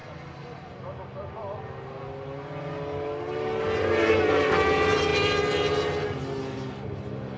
Donington Park Circuit, Derby, United Kingdom - British Motorcycle Grand Prix ... MotoGP ... FP3 ...
British Motorcycle Grand Prix ... MotoGP ... FP3 ... commentary ... Donington ... one point stereo mic to minidisk ...
August 2005